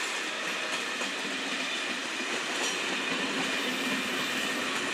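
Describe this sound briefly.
Electric-hauled passenger train passing close by: the coaches' wheels rumble and clack over the rail joints, with high ringing tones from the wheels on the rails.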